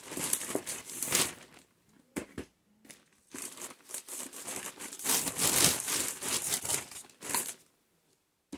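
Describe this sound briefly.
Plastic crinkling and rustling in irregular spells with quiet gaps, and light clicks of plastic DVD and VHS cases being handled and shuffled in a stack.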